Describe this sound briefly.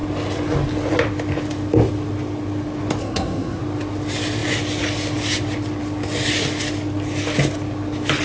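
Kitchen utensils and bowls knocking as flour is mixed into a butter-and-egg biscotti dough in a plastic bowl.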